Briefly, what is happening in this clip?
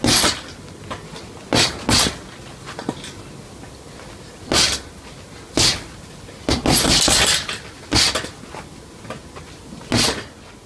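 Boxing gloves punching a hanging heavy bag: sharp blows, some single and some in quick flurries of several.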